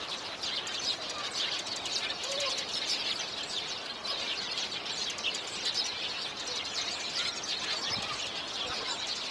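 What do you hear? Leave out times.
A chorus of many small birds chirping and twittering together, a dense, continuous stream of short high-pitched calls.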